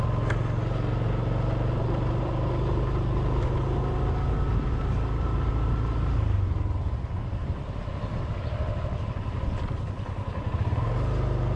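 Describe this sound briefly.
Small motorbike engine running steadily while riding, with rushing wind noise.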